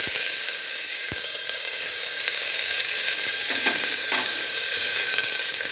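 Chopped onions frying in hot oil in an aluminium pressure cooker: a steady sizzle, with a few sharp taps of the spoon against the pot as the onions are stirred.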